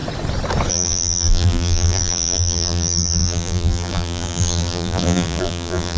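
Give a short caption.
Small songbirds calling around a bird feeder: thin, high call notes scattered throughout.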